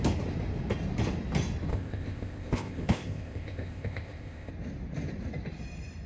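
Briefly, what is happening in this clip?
Diesel-hauled freight train rolling past with a steady low rumble.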